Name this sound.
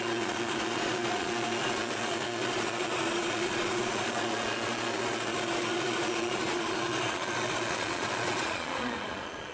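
vacuum cleaner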